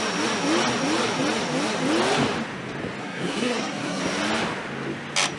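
Ford F250 pickup engine revved up and down in quick repeated pulses, about twice a second, then again after a short pause, as the rear-wheel-drive truck tries to drive out of soft ground. It drops back to idle near the end, with one brief sharp noise.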